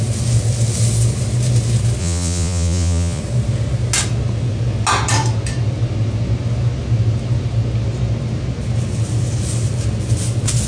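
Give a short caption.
Scallops and a shrimp head sizzling on a steel teppanyaki griddle over a steady low hum.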